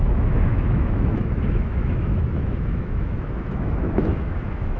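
Wind buffeting the microphone of a handheld GoPro action camera: a loud, uneven low rumble with no steady tone.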